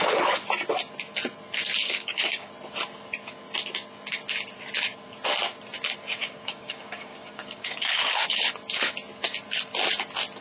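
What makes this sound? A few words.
card pack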